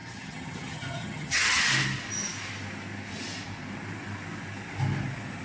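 Stainless-steel double cone mixer running with a steady electric hum. There is a sudden hiss about one and a half seconds in, lasting about half a second, and a short low thump near the end.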